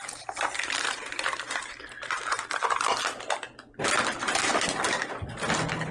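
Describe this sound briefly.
Plastic packaging crinkling and rustling as it is handled, with many sharp clicks.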